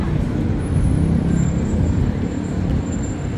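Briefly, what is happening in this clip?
City traffic, led by the steady low rumble of an articulated city bus and passing cars.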